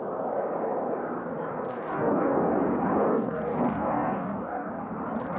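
Jet noise from an F/A-18C Hornet's twin General Electric F404 turbofans as it maneuvers overhead. The noise swells about two seconds in and eases toward the end, with a few faint, sharp clicks.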